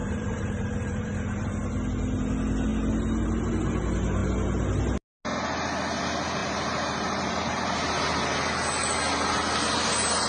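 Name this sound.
truck engine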